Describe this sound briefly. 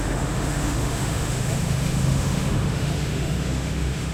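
Steady rain and wind noise with a low rumble, as in heavy weather on an open street.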